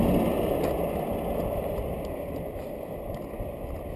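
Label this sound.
wind noise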